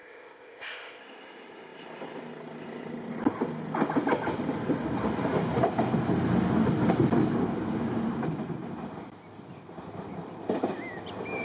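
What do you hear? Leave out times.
Siemens Desiro Classic diesel multiple unit (DB Class 642) running over a steel bridge: a rumbling run with sharp clicks as the wheels cross rail joints.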